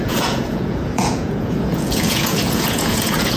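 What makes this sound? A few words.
pouring liquid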